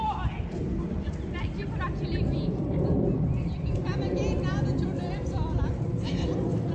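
Wind buffeting an outdoor phone microphone, a steady low rush, with a faint distant voice calling now and then.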